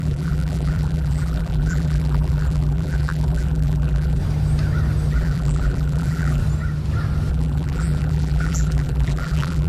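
Birds calling in the woods, many short calls repeated close together, thickest in the second half, with a few thin high chirps over a steady low hum.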